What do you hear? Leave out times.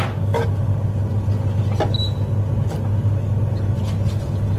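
Induction hob humming steadily under a frying pan.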